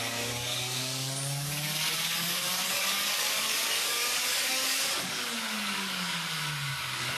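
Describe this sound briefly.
Mitsubishi Lancer Evolution X's turbocharged 2.0-litre four-cylinder on E85 with a Precision 5858 turbo, run on a chassis dyno. It holds a steady speed for a long stretch.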